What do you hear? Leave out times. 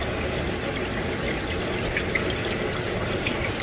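Milky water-soluble-oil flood coolant pouring steadily from a surface grinder's coolant nozzles and washing across the magnetic chuck, with the grinding wheel stopped: a continuous trickling splash.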